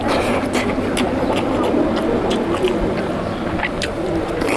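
A man chewing a mouthful of oily mutton fat curry, with frequent wet, sharp clicks and smacks of his mouth and fingers, and one louder smack near the end.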